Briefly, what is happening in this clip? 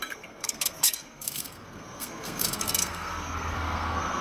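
A quick cluster of light clicks and clinks, like small hard objects knocking together, in a quieter gap between stretches of steady rushing noise.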